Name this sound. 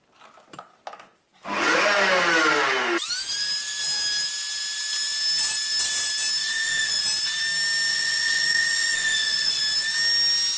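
router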